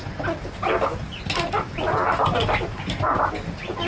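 Coturnix quail giving a string of short, soft calls around the feeder as they feed.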